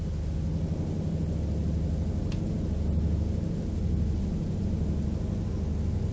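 A steady low hum with one faint, short click about two seconds in. The click fits a single count from the SOEKS 01M Geiger counter at a normal background level.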